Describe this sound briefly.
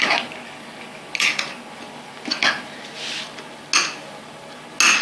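Metal spoon clinking and scraping against the sides of a glass bowl while stirring coconut chutney.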